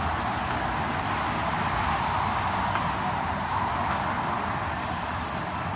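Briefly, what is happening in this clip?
Steady noise of road traffic on a city street, cars passing in a continuous even wash of sound.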